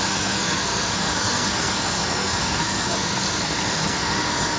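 Steady low diesel engine drone of a river towboat pushing a tow of barges, under a steady hiss.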